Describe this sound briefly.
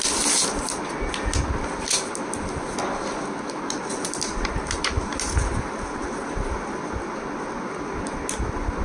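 Paper banknotes rustling and crackling as they are handled in cloth gloves.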